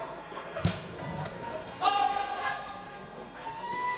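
A football kicked on an indoor artificial-turf pitch: one sharp thump about a second in. About two seconds in, a player gives a loud, high-pitched shout lasting about a second, over the chatter and calls of the hall.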